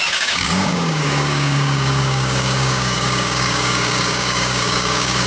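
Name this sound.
car engine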